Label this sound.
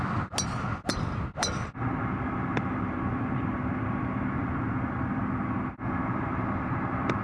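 outdoor ambience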